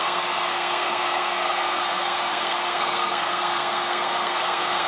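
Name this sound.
hair dryer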